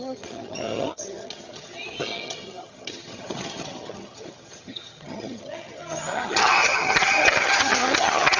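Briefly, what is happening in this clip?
Indoor korfball play on a sports-hall court: the ball bouncing, sneakers squeaking on the floor and players calling, all echoing in the hall.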